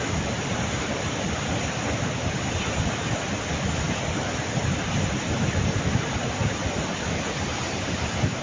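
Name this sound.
waterfall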